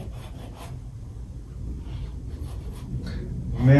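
Shiva Paintstik oil paint stick drawn across unprimed rag paper: a series of short, faint rubbing strokes over a low room hum.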